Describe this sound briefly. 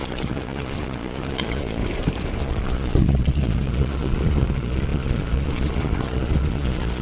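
Mountain bike rolling over stone steps and cobbles, its tyres, suspension and frame rattling on the stones.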